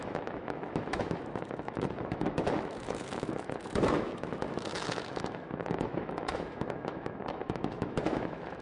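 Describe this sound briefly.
Fireworks going off.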